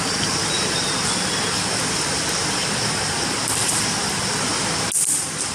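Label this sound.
stick tap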